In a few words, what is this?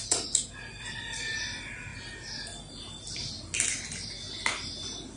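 egg cracking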